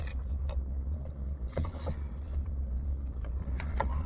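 Low, steady rumble of a car idling, heard from inside the cabin, with a few light clicks and taps.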